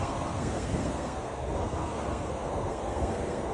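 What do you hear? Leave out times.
Sea surf washing steadily onto a beach, with wind buffeting the microphone in a low, fluttering rumble.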